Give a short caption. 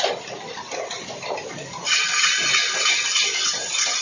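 Continuous rattling and clinking as a yoked pair of bulls drags a log around a circular track and the wooden cage wheel on the centre pole turns with them.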